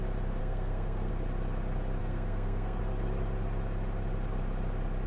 Sound effects > Vehicles
Porsche Cayenne Idling
Recorded from the exhaust from the car, mixed with the recording from the engine.